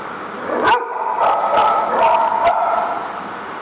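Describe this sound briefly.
Two dogs, a boxer and a bulldog-type dog, barking and yipping at each other in play.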